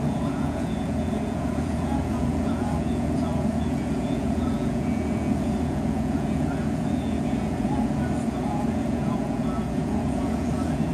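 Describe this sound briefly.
Hand-held electric drill running steadily with a low hum, with a few faint clicks.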